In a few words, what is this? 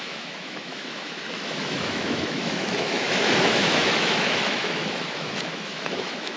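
waves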